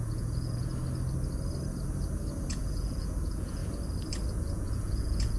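Steady high-pitched drone of insects in tropical forest, over a low steady hum. A few faint ticks come in the second half.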